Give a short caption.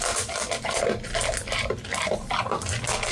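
Dog crunching dry kibble from a metal bowl.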